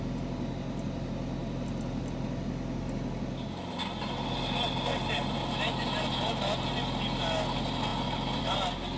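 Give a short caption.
Fendt 311 Vario tractor engine running at a steady, held engine speed while it pulls a potato harvester, together with the harvester's machinery.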